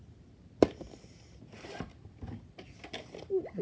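A VHS tape and its case being handled: a sharp click about a second in, the loudest sound, then lighter clicks and rustling.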